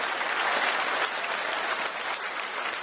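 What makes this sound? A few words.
applause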